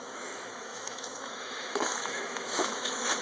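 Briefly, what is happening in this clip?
Honey bees from a newly hived swarm buzzing around a Warré hive.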